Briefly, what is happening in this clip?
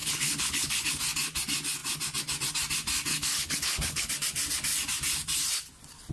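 400-grit wet/dry sandpaper rubbed in quick circular strokes over a rusty steel bracket coated in motor oil, sanding the rust off.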